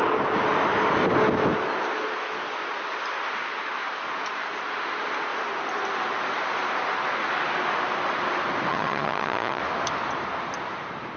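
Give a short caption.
Jet engines of a landing Boeing 747-8 (four GEnx turbofans), a loud roar with a low rumble and a steady whine under wind on the microphone.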